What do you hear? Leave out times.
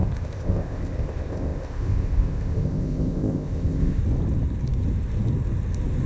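Wind rushing and buffeting over the camera microphone of a moving bicycle, a loud, uneven low rumble with a few faint ticks.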